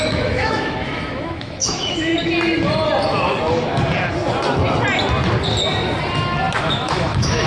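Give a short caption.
Basketball bouncing on a hardwood gym floor with repeated sharp knocks, under shouting voices of players and spectators, echoing in a large gym.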